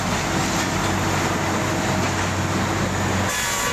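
Harsco P-811 track renewal train's engine and machinery running: a steady, even drone with a constant low hum.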